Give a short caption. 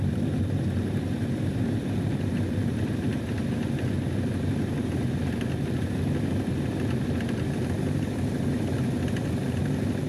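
The drive of a Hitachi SF-160KJS top-loading washing machine running, its belt and pulley under the clutch and gearbox unit turning, with a loud steady hum and light ticking above it. The machine's complaint is a very loud noise during its final spin.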